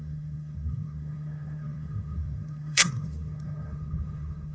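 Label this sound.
water splashing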